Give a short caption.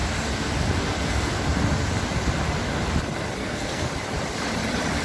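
Steady rushing noise from an electric bicycle being ridden: wind buffeting the handlebar-mounted phone's microphone over a low road and tyre rumble.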